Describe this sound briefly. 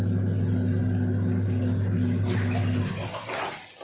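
A spatula stirring thick gravy in a metal kadai, with a few light knocks against the pan.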